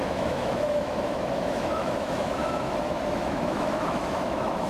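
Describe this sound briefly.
A freight train of ethanol tank cars rolling by at close range: a steady, loud rumble and rattle of steel wheels on the rails, with a faint high wheel squeal now and then.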